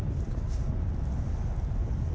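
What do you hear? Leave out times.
Wind buffeting the camera microphone: a steady, fluttering low rumble with a thin hiss above it.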